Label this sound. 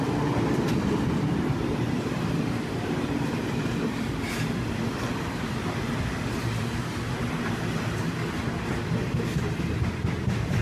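freight train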